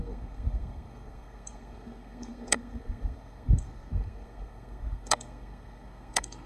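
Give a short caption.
Computer mouse buttons clicking.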